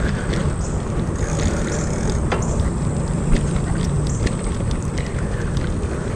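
Wind rumble and road noise of a bicycle ride on a GoPro's microphone, with scattered clicks and rattles and one sharp knock about three and a half seconds in.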